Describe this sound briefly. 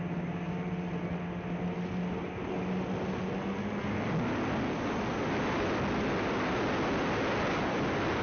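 Snowmobile engine running steadily while riding along a snowy trail.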